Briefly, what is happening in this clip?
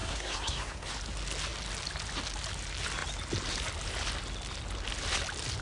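Water trickling and splashing among wet rocks and seaweed, with many small crackling splashes.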